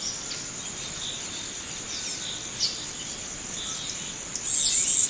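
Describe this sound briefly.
Birds chirping and calling over a steady, high insect drone, with three pairs of louder, high buzzing bursts.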